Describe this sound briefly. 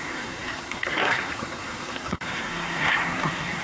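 Water splashing and sloshing in short bursts beside a kayak as a bass is lowered from a lip-grip tool and released.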